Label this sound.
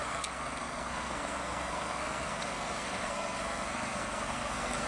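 ambient noise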